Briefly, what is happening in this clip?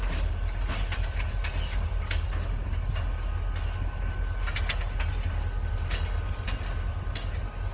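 Norfolk Southern diesel freight train rolling past, with a steady low rumble throughout.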